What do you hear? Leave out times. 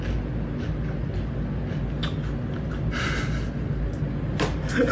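Kitten moving about and scrabbling in pellet cat litter in a plastic litter box.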